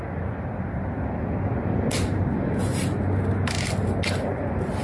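Sharp clicks from a Daisy Red Ryder lever-action BB gun being shot at steel targets: two loud ones about two seconds apart with a fainter one between them, over a steady low rumble.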